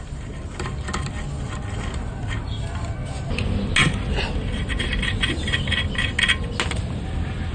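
Hand tools clinking on the rusty steel fittings of an old D8 diesel engine's fuel line as a fitting is worked loose with a wrench: scattered light metal clicks, one sharp clack about three and a half seconds in, then a run of quick light ticks.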